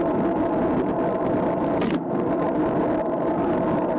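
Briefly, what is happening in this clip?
Steady rush of wind and tyre noise from riding a road bike at speed on asphalt, picked up by a bike-mounted camera's microphone.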